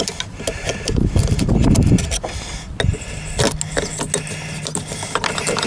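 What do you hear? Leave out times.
Screwdriver clicking and clinking against the metal hose clamp and the plastic air intake housing as the air box is worked loose. Irregular sharp clicks, with a few duller knocks and rustles of the plastic duct.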